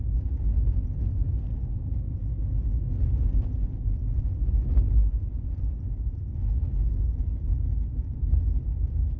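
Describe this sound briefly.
A car driving.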